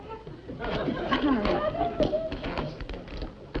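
Studio audience laughter with scattered light clicks and taps as small objects are put back into a handbag.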